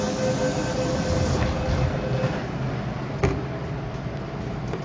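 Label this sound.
metro train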